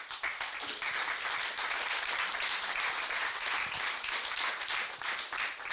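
Audience applauding; the clapping starts abruptly and keeps up steadily.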